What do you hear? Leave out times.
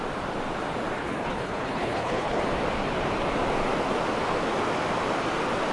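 Ocean surf washing onto a sandy beach, a steady rushing hiss.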